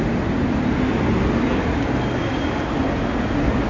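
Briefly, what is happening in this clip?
Night city street ambience: steady traffic rumble with people's voices in the background.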